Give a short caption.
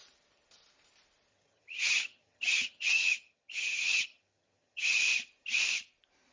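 Homemade deer antler whistle blown in a string of short, high-pitched test blasts as its tone is fine-tuned. The first blasts are breathy and airy.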